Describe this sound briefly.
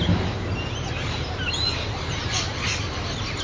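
A chorus of wild birds: many short, high chirps and twitters from several birds, over a steady outdoor hiss.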